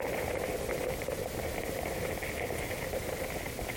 Poncey-sur-l'Ignon, France - Seine spring and gammarids
This is the Seine river spring. The river is 777,6 km long. I walked along it during one year and 3 month, I Went everywhere on it. This recording is the first centimeter of the river. It's the Seine spring. In the streamlet, there's a lot of gammarids rummaging into the water, the ground and the small algae. This is the precious sound of the spring.